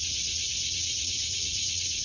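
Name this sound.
insects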